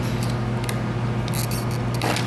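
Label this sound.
plastic case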